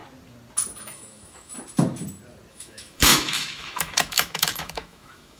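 A single shot from a Brno Model 4 bolt-action .22 rimfire rifle about two and a half seconds in, the loudest sound by far. It is followed straight away by a quick run of sharp metallic clicks as the bolt is worked to eject and chamber the next round. A few lighter knocks come before the shot.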